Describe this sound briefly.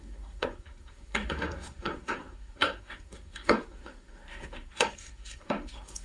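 Irregular clicks, clacks and knocks of plastic and metal washing-machine parts being handled and pried at as a clipped-in float switch is worked loose, with a few louder knocks along the way.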